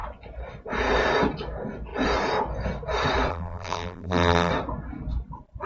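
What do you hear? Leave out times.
Slurping cup noodles in black bean sauce from chopsticks, in a series of about eight short slurps.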